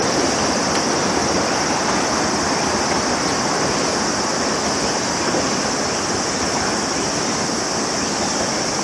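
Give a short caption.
Steady high-pitched chirring of insects over a constant background hiss of outdoor noise.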